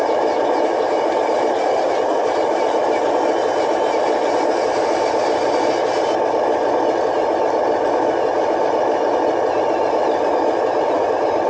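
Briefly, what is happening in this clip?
Radio-controlled dump truck running with a steady, unbroken engine-like drone.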